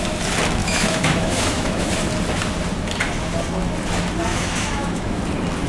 Soundscapes > Indoors
GM Supermarket France
Recording of a supermarket in south of France, close to the cashier with a Zoom H5.
Cashier, Supermarket, Beep, France